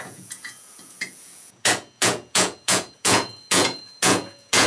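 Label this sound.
hammer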